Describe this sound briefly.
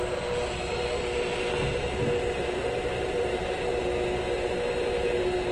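Mill-drill running slowly on a variable frequency drive.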